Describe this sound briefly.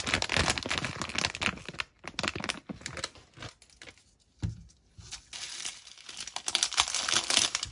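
Disposable plastic gloves crinkling and rustling as gloved hands pick up and handle slices of kimbap, in several stretches that start and stop abruptly.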